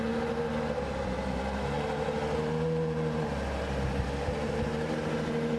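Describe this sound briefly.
Ferrari F12berlinetta's 6.3-litre V12 on a cold start.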